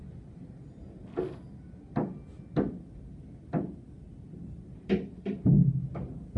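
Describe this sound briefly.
Irregular knocks and thuds on a glass window pane, heard from inside, as rope-access window cleaners' boots and tools bump the outside of the glass: about ten knocks.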